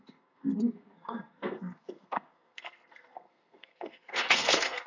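A person's voice, low and broken, close to the microphone, followed by dense scratchy handling noise near the end.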